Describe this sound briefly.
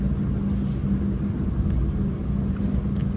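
Steady rumble of a moving passenger train heard from inside the carriage.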